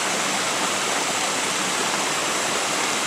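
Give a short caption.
Steady rushing of a small mountain river spilling over a low stepped weir and running across rock shelves.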